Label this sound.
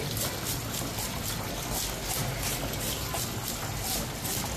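fish scaler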